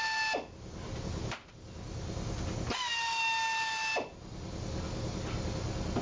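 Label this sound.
air ratchet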